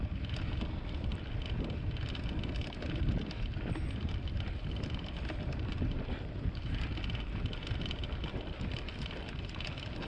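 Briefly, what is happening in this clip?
Mountain bike ridden along a trail, heard from a camera on the bike or rider: wind buffeting the microphone as a steady rumble, over tyre noise and the light rattle of the bike.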